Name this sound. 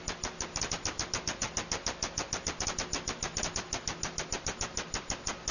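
bat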